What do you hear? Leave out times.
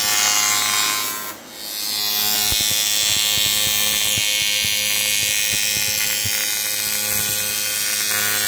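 Electric power tool running steadily, used to make an AC bracket for the engine.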